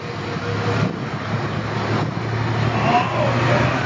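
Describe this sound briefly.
Diesel locomotive engine running down the track.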